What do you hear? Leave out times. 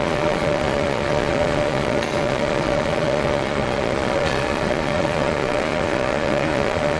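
Gas-fired crucible furnace running hot: a loud, steady rush of burner and blower noise with a constant whine, broken only by a few faint clicks.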